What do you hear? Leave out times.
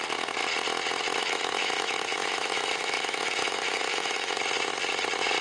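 Small see-through Wankel rotary engine running at high revs: a loud, buzzing engine whine whose pitch sweeps up and down. The sound changes abruptly several times, switching between a fuller and a thinner version.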